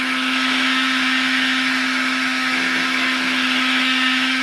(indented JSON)
{
  "title": "Splat! Cakes N Such - Coffee Grinder",
  "date": "2020-02-21 09:45:00",
  "description": "Audio recording of a coffee grinder being used at Splat! Cakes N' Such, a made from scratch bakery that also serves hand crafted coffee drinks. Audio consists of coffee beans being poured into a coffee grinder, coffee grinder operating, ground coffee being poured into a container, and the process repeating.",
  "latitude": "34.36",
  "longitude": "-84.05",
  "altitude": "366",
  "timezone": "America/New_York"
}